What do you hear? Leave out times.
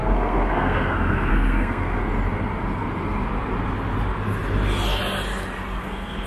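Vehicle noise.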